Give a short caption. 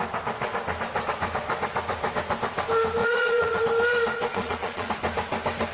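Narrow-gauge steam locomotive #242 running past: a fast, steady beat of exhaust chuffs.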